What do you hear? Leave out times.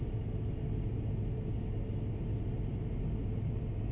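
New Holland CX5090 combine harvester running, heard from inside the cab: a steady engine and threshing drone with a constant low hum, while wheat is unloaded through the unloading auger into a trailer alongside.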